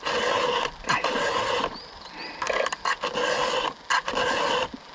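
Hand file rasping across the cutters of a chainsaw chain during sharpening: five strokes, each under a second, about one a second.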